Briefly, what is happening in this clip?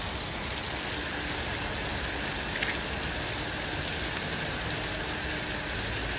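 Steady rushing hiss of BR Standard Class 4 tank locomotive 80136 taking water: water from the column pouring into its tank while steam escapes around the engine.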